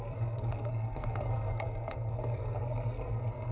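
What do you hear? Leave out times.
Steady low rumble of wind and road vibration picked up by a handlebar-mounted GoPro Hero 4 as a bicycle rolls along a concrete path, with scattered small clicks and rattles.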